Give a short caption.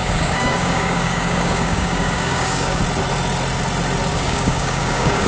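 John Deere 5210 tractor's three-cylinder diesel engine running steadily under load, pulling a rotary tiller through dry soil.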